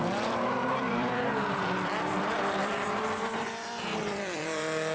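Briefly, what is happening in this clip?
Drift cars sliding with tyres squealing, their engines revving up and down. Several engine notes rise and fall over one another throughout.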